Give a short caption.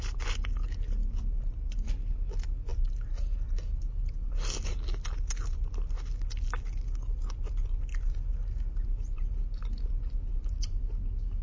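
Close-up eating sounds: chewing and biting, with scattered crisp crunches from raw vegetables and shrimp, over a steady low hum.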